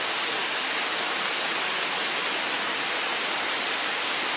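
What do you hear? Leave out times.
Steady rushing of water at the Pala-U waterfall, an even hiss that does not change.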